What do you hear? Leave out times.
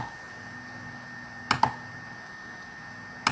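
Computer mouse clicking.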